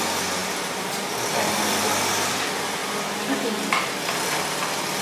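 Mixed ambient background noise: a grass cutter running steadily, with faint voices of people talking and construction sounds.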